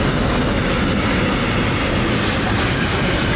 Soundscapes > Urban
Cargo Train 2
Cargo train loaded with brand new vehicles passing by and recorded at close range. Recorded on Zoom H4n Pro (stock mics)
ambient, cargo, freight, industrial, locomotive, metal, rail, railway, rumble, train, transportation